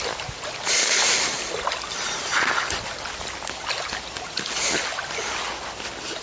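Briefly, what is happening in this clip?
Intermittent short rasping and rustling handling noises, several over the stretch.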